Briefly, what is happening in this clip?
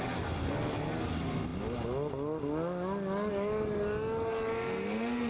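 Polaris 800 two-stroke snowmobile engine heard from the rider's seat. It runs steadily at a lower pitch.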